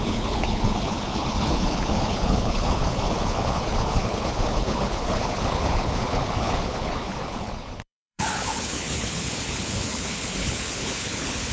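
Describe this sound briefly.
A mountain waterfall and its stream rushing steadily.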